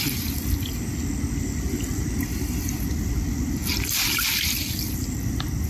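Fishing net being hauled in by its hand line through shallow river water. About three and a half seconds in there is a brief splash with water running and dripping off the net, over a faint steady outdoor background.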